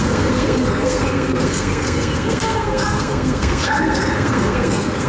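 A few short, high animal calls, about two and a half to four seconds in, over a steady background of noise and faint voices.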